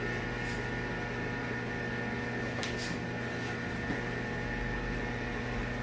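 Steady electrical hum of room tone, a low drone with several fainter steady tones above it, and two faint ticks about a second and two and a half seconds in.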